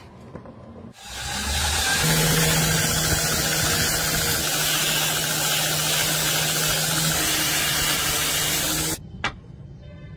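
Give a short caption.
Handheld rotary tool spinning a polishing wheel against small metal parts.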